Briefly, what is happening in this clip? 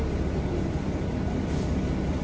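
Mercedes-Benz O305 city bus's OM707 diesel engine heard from inside the passenger cabin.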